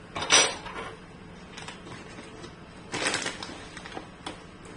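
Plastic bag of ground almonds crinkling as it is handled and opened, in two short rustles, one about half a second in and one about three seconds in, with a few faint ticks between.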